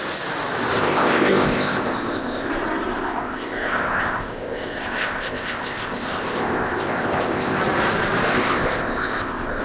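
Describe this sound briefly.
F-15 Eagle fighters, twin Pratt & Whitney F100 turbofans, passing low overhead one after another on landing approach with gear down: loud, continuous jet engine noise that swells and fades as each jet comes over.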